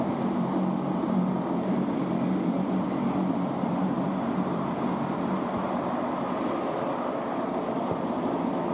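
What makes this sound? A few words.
turboprop aircraft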